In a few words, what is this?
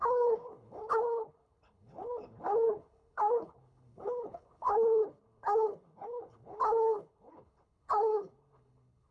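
dog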